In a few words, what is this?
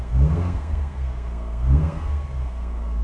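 car engine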